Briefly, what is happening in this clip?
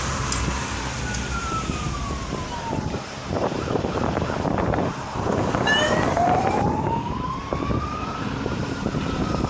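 Fire engine siren wailing, its pitch sweeping slowly up and down again and again, over the low rumble of a truck engine and passing traffic.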